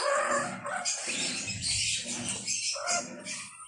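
Short, irregular cries from pet animals.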